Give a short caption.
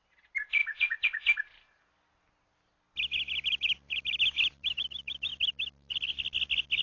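Small birds chirping in short repeated high trills.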